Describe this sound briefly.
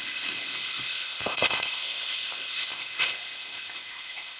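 Open radiator bleed valve hissing and spitting as gas and water escape from the radiator.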